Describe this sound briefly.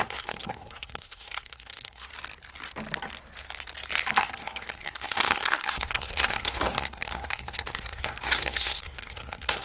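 Plastic Oreo biscuit wrappers crinkling as the packets are torn open and handled, with irregular crackles and sharp cracks throughout.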